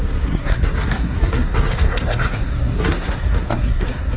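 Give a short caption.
Wind buffeting the action-camera microphone, with mountain bike tyres rolling over a rutted dirt and gravel track and the bike rattling and knocking over stones on a descent.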